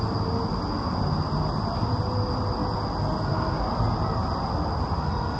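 Outdoor ambience of a city park: a steady low rumble with a thin, steady high-pitched tone above it and faint wavering sounds far off.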